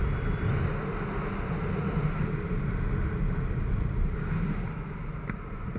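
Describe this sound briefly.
Wind rushing over the camera's microphone while gliding under an open parachute canopy, a steady deep rush with no engine.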